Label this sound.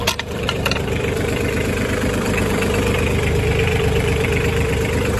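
tractor engine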